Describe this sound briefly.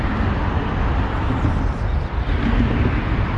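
Road traffic on the bridge overhead: a steady rumble with swells as vehicles pass.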